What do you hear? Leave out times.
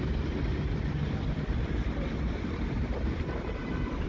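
Low, steady rumble of vehicle engines, with wind buffeting the microphone.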